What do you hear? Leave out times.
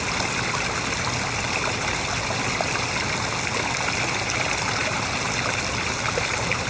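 Small rock waterfall spilling into a garden pond: steady splashing and trickling water.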